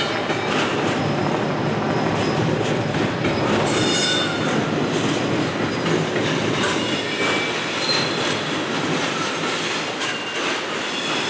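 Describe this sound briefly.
Double-stack intermodal container cars rolling past on steel rails, a continuous rumble and rattle of wheels and cars.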